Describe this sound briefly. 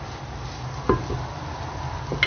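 Wooden spatula stirring boiled fusilli pasta with bell peppers and sauce in a pan, with a light steady sizzle under a few scrapes against the pan.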